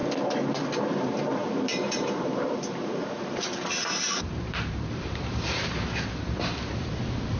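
Light metallic clinks and taps of steel tubing and parts being handled and set in place on a steel frame jig. The taps are scattered and irregular, busiest in the first half, then sparser.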